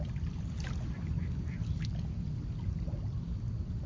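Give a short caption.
Small lake waves lapping and splashing against shoreline rocks over a steady low rumble of wind.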